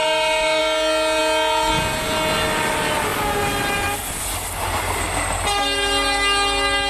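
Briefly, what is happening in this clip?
Locomotive of a railway trial train sounding long blasts of its multi-tone horn as it approaches at speed.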